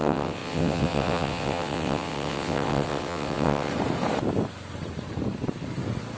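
Wind rushing over the microphone of a moving motorcycle, with the engine and tyre noise underneath. The rush eases off about two-thirds of the way through.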